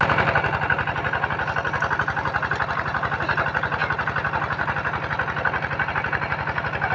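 Small engine of a water pump running steadily with an even, rapid beat, pumping water out of a fish pond. The sound drops out for a split second at the very start.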